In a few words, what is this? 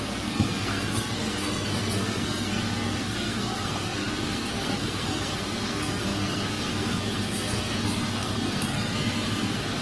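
motor hum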